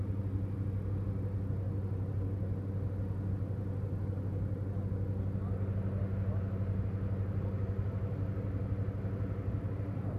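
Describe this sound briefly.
Diamond DA40 light aircraft's piston engine and propeller droning steadily in flight, heard inside the cabin: a strong low hum with a hiss of rushing air above it.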